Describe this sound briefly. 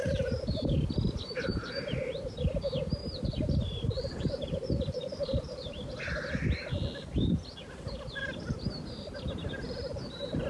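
A lek of male black grouse.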